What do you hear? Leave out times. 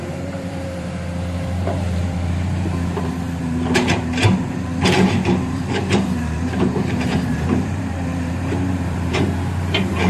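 Heavy coal-hauling dump truck's diesel engine over a steady engine hum.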